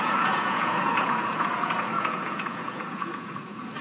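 A theatre audience laughing and applauding after a punchline, a dense crackling wash of crowd noise that dies down over the few seconds.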